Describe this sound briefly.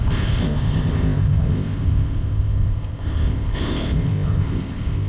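Tuned Seat Ibiza TDI turbodiesel engine being revved while parked, its pitch climbing and falling again and again, about a dozen times.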